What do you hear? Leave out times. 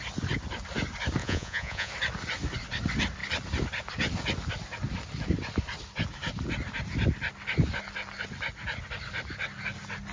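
American bully puppies whimpering and yipping in many short, irregular cries, over a low, uneven rumble.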